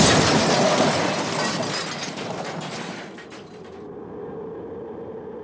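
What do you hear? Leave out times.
Car crash.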